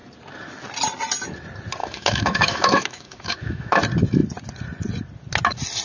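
Metal hand tools such as pliers and scissors being shifted about on brick, clinking and clattering irregularly, with a few sharper knocks near the end.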